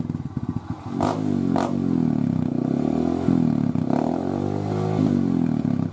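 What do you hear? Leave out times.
Yamaha Jupiter motorcycle engine heard through a muffler whose insides have been hollowed out for a bassy note, revved with sharp throttle blips.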